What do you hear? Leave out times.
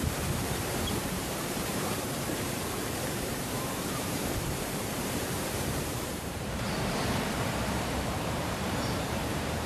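Steady, loud rush of flowing water.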